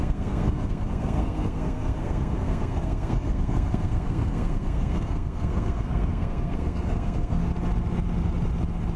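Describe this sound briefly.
Honda Shadow 125's small V-twin engine running on the move, heard from the rider's seat.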